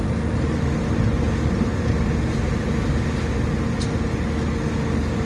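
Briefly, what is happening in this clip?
Car engine and tyre noise heard from inside the cabin while driving uphill.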